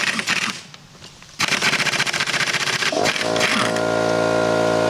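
Air impact wrench hammering at a wheel's lug nuts in two bursts, loosening them, with a short pause about half a second in. About two and a half seconds in, a small air compressor starts and runs steadily under it.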